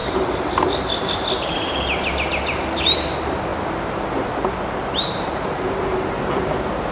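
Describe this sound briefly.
Wild birds calling.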